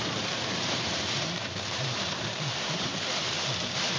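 Heavy rain pelting a car's windshield and roof, heard from inside the car as a steady dense hiss.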